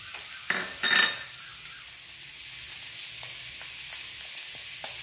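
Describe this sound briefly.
Catfish pieces and red curry paste sizzling in oil in a stainless-steel wok, with small spits and crackles throughout.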